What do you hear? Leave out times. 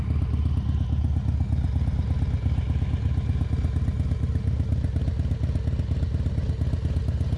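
2000 Harley-Davidson Night Train's Twin Cam 88B V-twin engine idling steadily.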